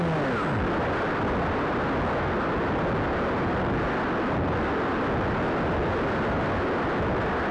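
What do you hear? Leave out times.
Electric motor and propeller of a depron foam Piper J3 model plane, heard close up with heavy rushing air.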